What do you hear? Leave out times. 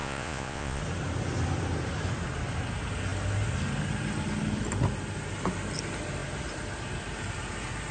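Toyota Tacoma engine idling with a steady low rumble.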